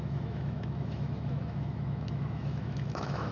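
A cricket bat striking a ball once, a single sharp crack about three seconds in, over a steady low rumble.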